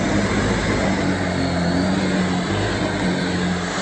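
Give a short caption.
LG CordZero cordless stick vacuum running, its motorized floor nozzle agitating carpet: a steady hum under a hiss of rushing air.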